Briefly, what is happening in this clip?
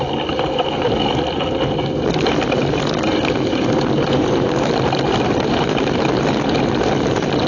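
Mountain bike riding fast downhill on a wet dirt trail, heard from a camera mounted on the bike or rider: a steady rush of wind and tyre noise with frequent clicks and rattles over bumps.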